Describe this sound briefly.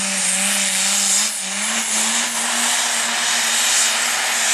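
Turbocharged diesel light pro stock pulling tractor running flat out under load as it drags the sled. The engine note holds steady and loud.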